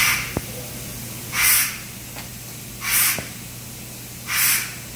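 Short hisses of air repeating about every one and a half seconds, four times, over a steady low machine hum, with a faint click or two.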